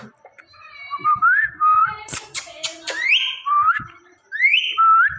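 Indian ringneck parakeet whistling a string of short notes, most of them rising in pitch, with a harsh, noisy call about halfway through.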